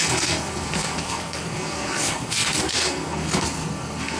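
Dry brown onion skin crackling and rustling as it is peeled off by hand, in short bursts near the start and again a few times about two and a half to three and a half seconds in.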